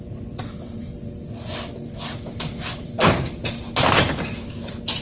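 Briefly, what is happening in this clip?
A pegboard panel being handled and fitted into steel shelving uprights.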